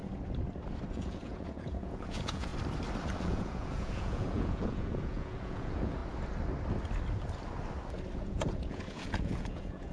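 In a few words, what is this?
wind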